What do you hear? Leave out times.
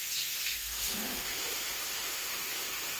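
Bathroom sink tap running steadily.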